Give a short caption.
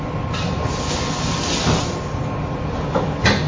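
Steady rumble and hum of a commercial kitchen's ventilation, with a few sharp knocks of a chef's knife on a plastic cutting board.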